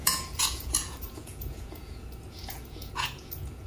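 A fork clinking lightly against a plate as pie is cut and picked at: a handful of soft, scattered clinks.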